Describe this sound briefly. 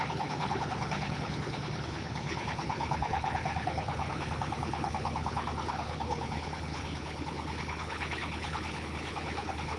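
Engine of a conveyor-type corn sheller running steadily on a test run, with a fast, even throb.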